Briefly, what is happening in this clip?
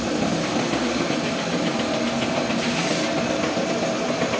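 Compressed-air paint spray gun hissing steadily as paint is sprayed onto a car's body panels, with a steady machine hum underneath.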